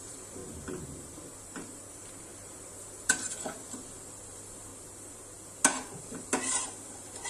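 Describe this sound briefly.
Steel spoon stirring and scraping around a stainless-steel kadhai with irregular clinks against the metal, over a steady sizzle of ajwain (carom seeds) and hing roasting in hot mustard oil.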